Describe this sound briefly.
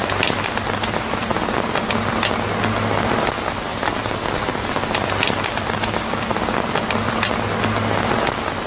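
Steady rain pattering on a tent roof.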